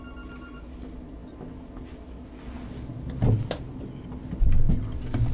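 A few knocks and low thumps of someone settling in at the desk and handling things close to the microphone, the loudest about a second before the end, over a low steady hum. A brief steady tone ends about a second in.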